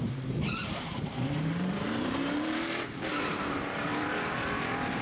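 1969 Pontiac GTO Ram Air IV 400 V8 launching hard from a standstill: a brief tire squeal as it leaves the line, then the engine note rising steadily at full throttle. About three seconds in it shifts up with a short break and drop in pitch, then pulls up again.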